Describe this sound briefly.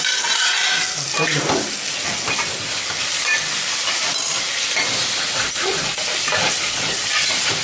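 Steady sizzling hiss, dotted with many small crackles and clicks, from a freshly rotisserie-roasted whole chicken as its skewer is pulled out on the plate.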